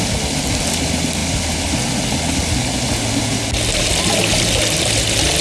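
Small woodland stream running steadily over a stone cascade into a pool, with a continuous splashing rush. About three and a half seconds in it gets louder and hissier as the sound comes from right beside the falling water.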